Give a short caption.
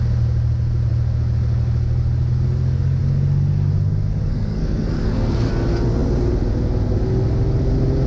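Turbocharged six-cylinder engine of a Cessna Turbo 210 at full takeoff power, a steady low drone as the plane accelerates down the runway on its takeoff roll.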